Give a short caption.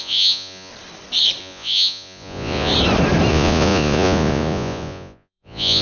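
Small birds chirping in short repeated bursts.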